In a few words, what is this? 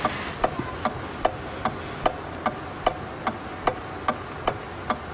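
clock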